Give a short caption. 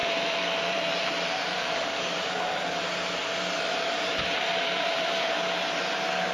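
Cylinder vacuum cleaner running steadily: a rush of air with a thin, constant motor whine, as its floor head is worked over carpet.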